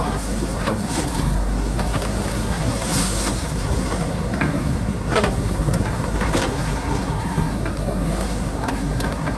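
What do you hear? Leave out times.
JCB backhoe loader's diesel engine running steadily as it digs a hillside, with scattered knocks and clatter.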